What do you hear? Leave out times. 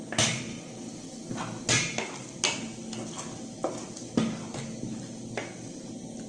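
Wooden spoon stirring spaghetti in an aluminium pot, knocking and scraping against the pot's sides in irregular clacks.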